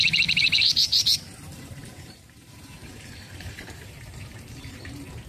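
Flamboyan songbird giving a loud, rapid trill of about fifteen sharp notes, roughly ten a second, lasting about a second and a half and stopping abruptly.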